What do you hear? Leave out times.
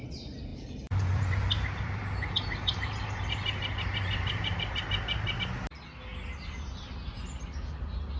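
Several wild birds singing and calling, with chirps and rapid trills, over a steady low rumble.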